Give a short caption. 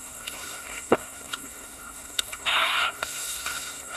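Eating sounds: metal spoons clicking and scraping against an ostrich eggshell used as a bowl.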